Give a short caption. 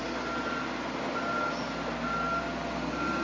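Wheel loader engine running and revving up and down as it handles a round hay bale.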